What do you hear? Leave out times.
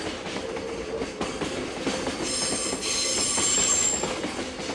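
Freight train hauled by an EF510 electric locomotive running past.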